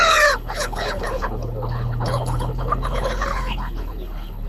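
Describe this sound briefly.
Caged chickens calling.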